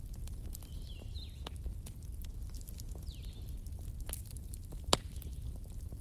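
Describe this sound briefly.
Bonfire crackling, with small ticks throughout and three sharp pops, over a low steady rumble.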